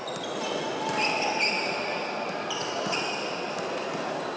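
Sports-hall din during badminton play: a steady murmur of voices echoing in a large hall, with sharp shuttlecock hits from the courts. Twice, shoes squeak high on the wooden court floor, once about a second in and again near the middle.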